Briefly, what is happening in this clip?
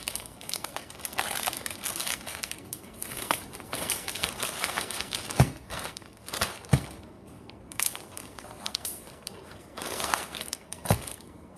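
Kitchen handling noise.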